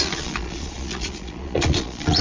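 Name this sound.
blender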